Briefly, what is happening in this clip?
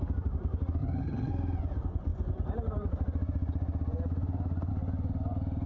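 A motorcycle engine running steadily, with men talking over it and a few short high-pitched whistles.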